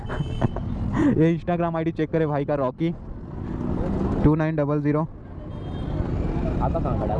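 Men talking, then the engine and road noise of passing street traffic growing louder through the second half.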